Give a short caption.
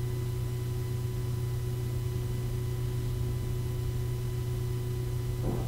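Steady low hum with a few faint high steady tones over it, broken by a few faint soft clicks.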